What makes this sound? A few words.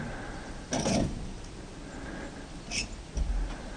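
knocks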